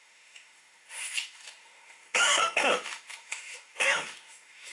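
A man coughing: two sharp coughs in quick succession a little past two seconds in, then a shorter cough or throat clearing about four seconds in, with soft mouth noises from eating before them.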